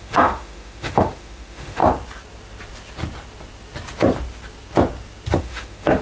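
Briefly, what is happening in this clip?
Kitchen knife chopping a peeled tomato on a wooden cutting board.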